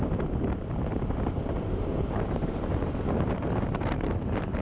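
Loud, steady wind rush on the microphone of a Yamaha FZ 150 cc motorcycle riding at highway speed, with motorcycle and traffic noise beneath it.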